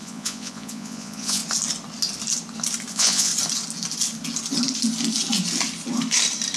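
Foil wrapper of a Kinder Egg being peeled off the chocolate egg by hand: irregular crinkling and rustling of thin foil.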